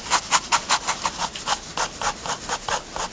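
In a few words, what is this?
pen on paper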